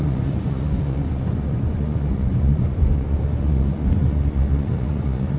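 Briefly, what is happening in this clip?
Steady low rumble of travel along a road: wind and road noise on the microphone of a moving camera.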